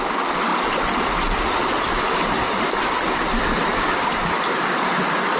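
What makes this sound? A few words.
river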